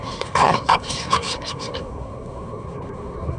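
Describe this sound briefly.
A run of short rubbing and scraping noises.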